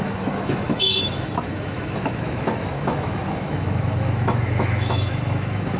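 A knife striking a wooden cutting board as fish fillet is sliced into pieces, a few sharp taps. Underneath runs the low hum of an engine, louder from about four seconds in, with short high toots about a second in and again near the end.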